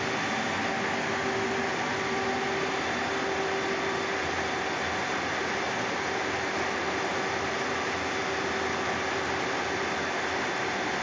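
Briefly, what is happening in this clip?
Grain drier running while drying wheat: a loud, steady fan rush with a steady mid-pitched hum on top.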